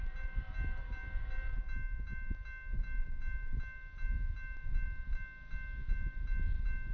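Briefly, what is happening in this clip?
BNSF GE ES44AC diesel locomotive leading a coal train approaches with a steady low engine rumble. It sounds its horn in the grade-crossing pattern: long, long, short, long, the first blast faint and the rest loud.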